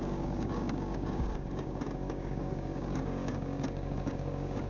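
Yamaha Booster scooter engine idling steadily at a constant pitch, with scattered light clicks over it.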